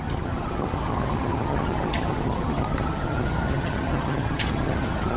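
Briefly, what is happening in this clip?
An emergency-vehicle siren wailing.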